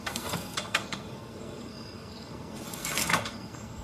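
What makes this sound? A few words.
concrete slabs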